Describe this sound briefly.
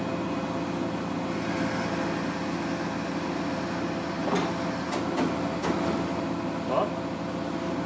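Steady hum of laundromat machines running, with several fixed tones in it. Short snatches of voices come in a few times.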